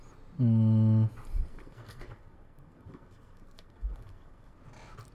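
A man's drawn-out, level hesitation hum lasting under a second, shortly after the start, followed by faint scattered clicks and taps over quiet room tone.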